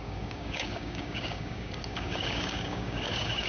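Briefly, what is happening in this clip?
Adventure Force Trail Chaser battery-powered RC buggy's electric motor whining in repeated bursts as it drives over dirt and tree roots, its pitch rising and falling with the throttle, with scattered knocks and scrapes from the wheels and chassis striking roots and twigs.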